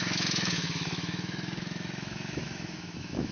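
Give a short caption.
Small engine of a homemade four-wheel micro scooter running as it is ridden along a street, its sound growing louder and fading again as it passes close by several times.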